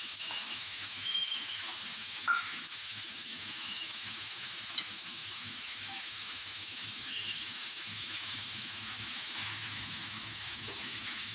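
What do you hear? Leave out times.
A steady hiss, with a few faint clicks and light clinks as soaked lentils are handled and put into a steel mixer jar.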